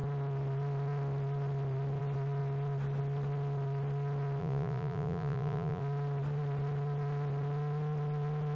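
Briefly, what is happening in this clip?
Sea-Doo personal watercraft engine running at a steady speed.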